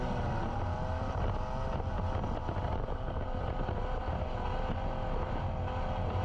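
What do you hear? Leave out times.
Derby vans' engines revving hard, over and over, with the pitch sweeping up on each throttle push. The sound is loud and runs without a break.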